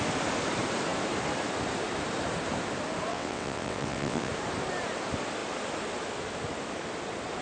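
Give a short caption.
Steady rushing of ocean surf washing against the rocks below the cliff, with faint distant voices now and then.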